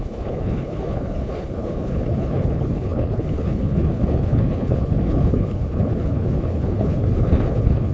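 Wind buffeting the microphone while a mountain bike is ridden: a continuous low rushing rumble that swells and eases but never stops.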